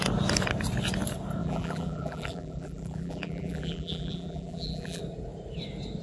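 A baby macaque gives a few short high squeaks in the second half, the last one falling in pitch. Early on there are sharp rustles and clicks as it scrambles on a thin sapling. A steady low hum runs underneath.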